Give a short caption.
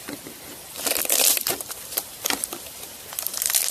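Crunchy slime being pressed and squeezed between fingers, crackling and popping.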